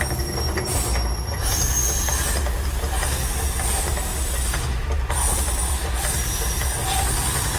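The Mirage volcano show erupting: a loud, steady, deep rumble with a noisy roar over it as gas-fired flame jets burst from the artificial volcano.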